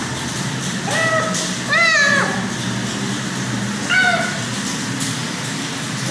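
Ginger domestic cat meowing four times, each call rising then falling in pitch, the second call the loudest and longest.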